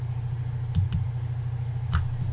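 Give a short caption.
A few sharp clicks from operating the computer.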